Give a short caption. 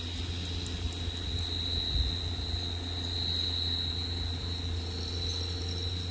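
New Holland tractor working in the distance: a high, steady whistle over a low engine drone.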